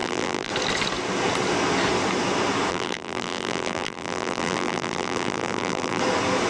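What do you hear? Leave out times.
A steady, even ventilation hum with a faint fixed tone in it, running without change.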